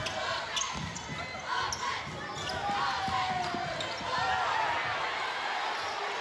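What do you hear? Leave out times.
A basketball bouncing on a gym floor during play.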